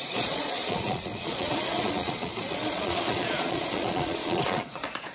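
Power drill running a hole saw through the sheet-steel strut tower, a loud grinding and squealing cut. A couple of sharp snaps come about four and a half seconds in, then the sound fades away as the drill winds down: the bit has broken.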